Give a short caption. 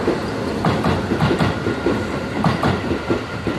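Keio 8000-series electric train pulling out and accelerating past.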